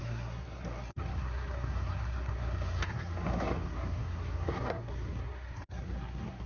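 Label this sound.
backhoe loader engine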